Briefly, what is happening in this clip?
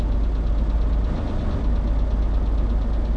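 Off-road SUV's engine idling steadily while the vehicle stands still, heard from inside the cab.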